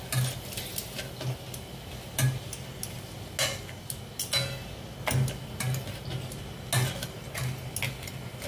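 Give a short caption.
Metal tongs clicking and tapping against the side of a stainless steel pot, irregular and about a dozen times, while food is turned in hot oil, over a faint frying sizzle.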